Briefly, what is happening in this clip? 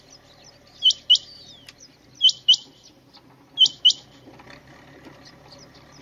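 Rain quail calling.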